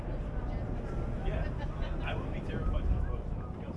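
Steady low rumble of a passenger ferry under way, swelling slightly about three seconds in, with people talking in the background.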